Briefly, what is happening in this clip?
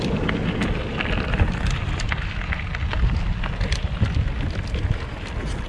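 Bicycle tyres rolling over gravel: a steady crunching crackle with many small scattered clicks, over a low wind rumble on the microphone.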